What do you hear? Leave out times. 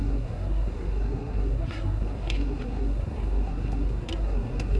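Steady low rumble inside a car's cabin.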